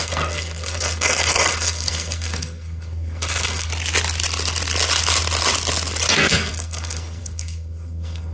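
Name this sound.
plastic packaging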